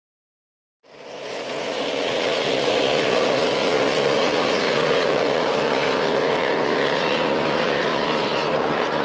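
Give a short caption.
Engines of several minimidget race cars running together on a dirt oval: a continuous, loud drone whose pitch rises and falls as the cars lap.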